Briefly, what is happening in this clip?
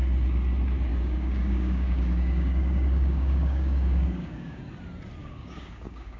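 Heavy diesel engines of earthmoving machinery running steadily at a low pitch.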